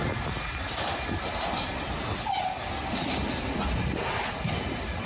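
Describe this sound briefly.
Container freight train's flat wagons rolling past at close range: a steady rumble and rattle, with irregular wheel clicks over the rail joints.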